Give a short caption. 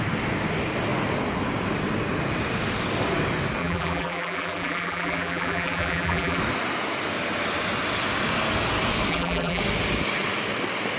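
Jet noise from a climbing Airbus A350-900's Rolls-Royce Trent XWB turbofans at take-off thrust: a steady, dense rush that slowly fades as the jet climbs away.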